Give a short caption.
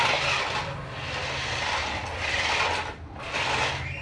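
Toy RC dump truck's small electric drive motor and plastic gearbox whirring in stop-start runs as it drives over concrete, with a low hum under a noisier grinding, plus a few sharp clicks.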